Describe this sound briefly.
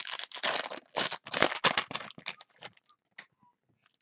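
Tearing and crinkling of trading-card packaging as a 2016 Bowman Draft jumbo box is opened and its foil packs handled.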